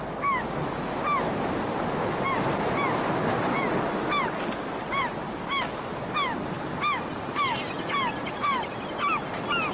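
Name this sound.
birds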